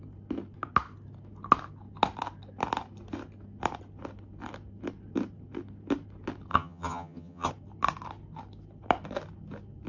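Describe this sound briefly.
Chunks of chalk being bitten and chewed close to the microphone.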